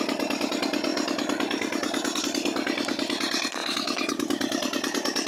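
An engine running steadily with a fast, even beat, with one sharp click about three-quarters of the way through.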